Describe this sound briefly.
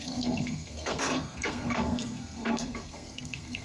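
Beef kebab patties frying in hot oil in a pan.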